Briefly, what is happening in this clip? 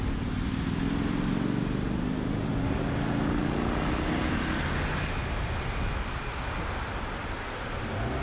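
Car driving through town: steady engine and road rumble with wind buffeting the microphone.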